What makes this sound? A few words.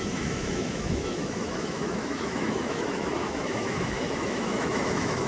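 surf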